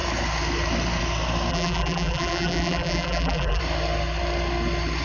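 CAT tandem drum roller compacting a gravel base with a skid-steer loader working behind it: a deep, steady engine rumble that holds even throughout.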